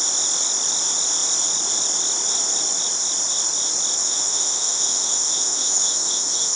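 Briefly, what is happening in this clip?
Chorus of singing insects: a steady, high, shrill tone over a fast-pulsing lower trill, both unbroken.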